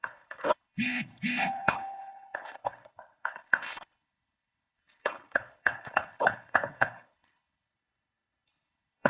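Knife sawing down through a soft cake, a run of short sharp taps about three to four half a second in several bursts as the blade strokes and meets the plate. About half a second in, a brief pitched chime with a short held tone rings over it.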